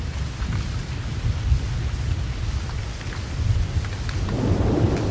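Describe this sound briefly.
Rain falling steadily with scattered drop ticks over a continuous low thunder rumble.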